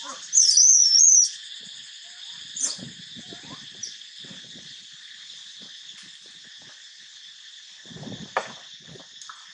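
Steady high-pitched insect chorus. About half a second in, a loud, high, wavering call lasts roughly a second. Scattered soft rustles are heard, with a sharper one near the end.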